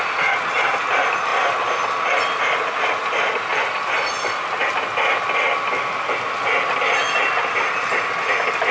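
SoundTraxx SoundCar decoders in a model freight train's cars playing rail-joint clickety-clack as the train rolls past, a rhythmic clicking with a thin steady tone over it.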